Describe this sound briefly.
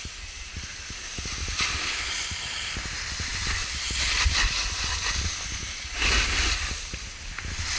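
Wind noise on the microphone of a camera carried by a skier going downhill.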